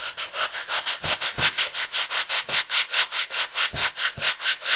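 Sandpaper rubbed rapidly back and forth over the exposed foam of 3 mm foam board, about seven or eight short strokes a second, sanding the foam down to a sharp bevel for a control-surface hinge.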